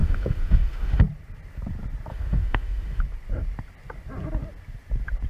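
Water sloshing and lapping against a capsized, swamped canoe, with irregular knocks and clunks on its hull. The loudest is a sharp knock a little over a second in.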